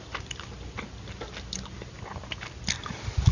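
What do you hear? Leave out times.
Close-miked chewing of food.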